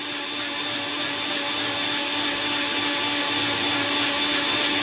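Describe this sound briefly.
Sujata mixer grinder motor running steadily at full speed, blending watermelon chunks, ice cubes and mint leaves into juice, with a steady high whine over the churning of the contents.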